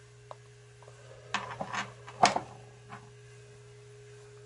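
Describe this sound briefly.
Small steel lathe tools and tool bits clinking and knocking as they are handled and set down on a workbench.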